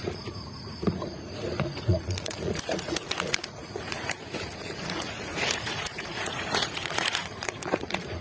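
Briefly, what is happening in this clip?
Irregular rustling and crackling, as of leaves and twigs being moved through or handled, with scattered sharp clicks.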